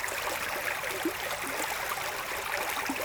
Chaumont-Gistoux, Belgique - The Train river
The train river, a small stream in the wood, recorded in a very bucolic landscape.